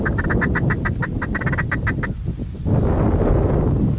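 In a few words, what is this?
duck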